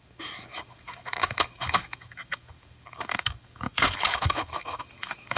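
Plastic blister packaging being handled and pulled apart: irregular crackles, scrapes and clicks, with a louder burst of crinkling about three and a half seconds in.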